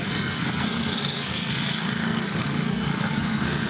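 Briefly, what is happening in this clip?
Steady, loud road traffic noise from passing vehicles.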